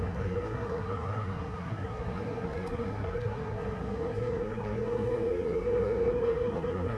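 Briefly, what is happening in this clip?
Cabin running noise of an E5 series Shinkansen.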